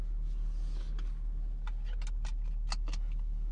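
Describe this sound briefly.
BMW 530d E39's straight-six turbodiesel idling steadily.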